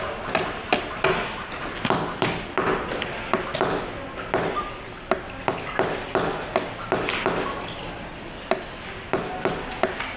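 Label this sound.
tapping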